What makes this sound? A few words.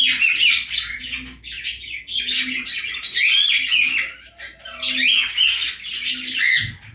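budgerigar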